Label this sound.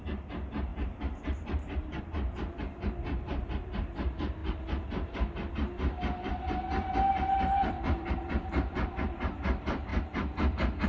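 steam train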